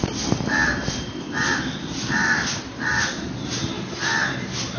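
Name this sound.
crow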